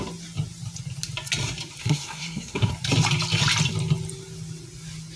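Fingers swishing and stirring jaggery water in a stainless steel bowl, with short splashing bouts, the strongest a little past the middle.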